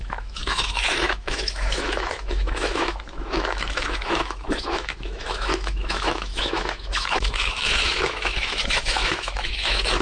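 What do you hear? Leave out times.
Close-miked crunching of soft, frosty shaved ice being bitten and chewed, a dense run of crisp crunches with some scraping as fingers scoop through the ice.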